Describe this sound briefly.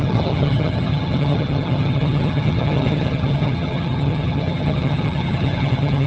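Engines running steadily at low speed: a New Holland 1545 combine harvester's engine travelling along a road, mixed with motorcycle engines close by.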